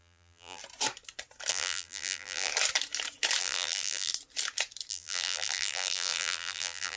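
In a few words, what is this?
foil wrapper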